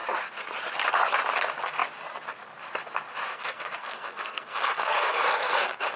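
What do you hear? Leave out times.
A sheet of paper being sliced by the edge of a Smith & Wesson SW3B M9 bayonet.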